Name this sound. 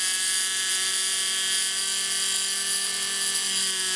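CNC router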